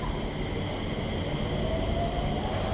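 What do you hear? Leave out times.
Mitsubishi Crystal Mover rubber-tyred LRT train pulling out of a station: a steady rumble of its running gear.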